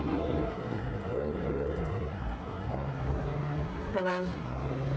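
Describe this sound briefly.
Iveco Strator tractor unit's diesel engine pulling away and accelerating, its pitch stepping up and down through gear changes.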